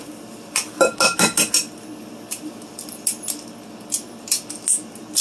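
Raw egg being cracked on a glass mixing bowl: a quick run of sharp taps and cracks about half a second in, then smaller clicks of shell being pulled apart, with another sharp click near the end.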